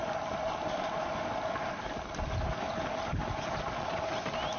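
Runners' footfalls on a dirt track, faint while the pack is still distant, with a couple of louder low thuds about two and a half and three and a half seconds in, over a steady faint hum.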